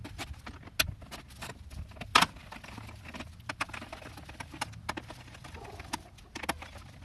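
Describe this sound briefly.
Irregular light metallic clicks and taps, a few louder than the rest: a Torx socket wrench backing out the bolts that hold a car's front bumper to the frame, with the loose bolts being handled.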